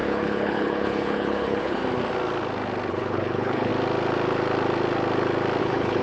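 Pulsar GX400BN dual-fuel inverter generator's engine running steadily just after its first start. About one and a half seconds in, its note shifts and it settles to a different steady speed, the engine's speed being adjusted in eco mode.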